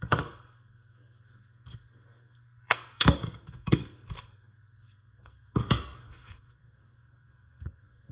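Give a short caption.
Metal hand tools clicking and scraping on a side-by-side shotgun's forend.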